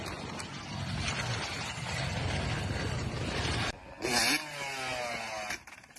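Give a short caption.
Several dirt bike and ATV engines running and revving loudly and roughly.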